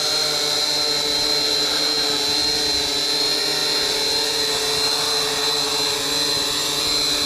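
SJRC S70W quadcopter's brushed motors and propellers running in a steady whine, with a high steady tone above it, as the drone descends under automatic landing.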